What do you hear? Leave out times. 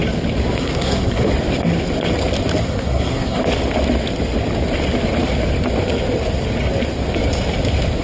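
Mountain bike riding over a dirt trail: a steady rumbling rush of tyres and wind on the microphone. A few sharp knocks and rattles come as the bike jolts over bumps.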